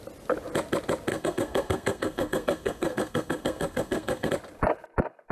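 Airsoft rifle firing a rapid, even string of shots at about six a second, each a sharp close snap. Near the end the shots carry on fainter and slightly slower.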